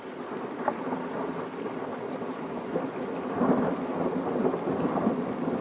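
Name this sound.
thunder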